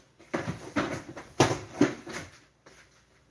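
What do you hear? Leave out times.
Off-camera kitchen handling noises: scattered light clicks and knocks.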